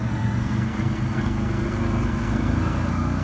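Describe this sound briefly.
ATV engine running while the quad is ridden hard over rough ground, its note rising and falling with the throttle.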